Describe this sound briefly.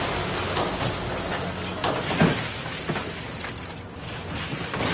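Oyster dredge at work.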